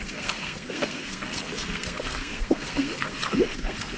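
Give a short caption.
A small fishing boat on calm lake water, with water lapping at the hull and scattered light clicks and knocks.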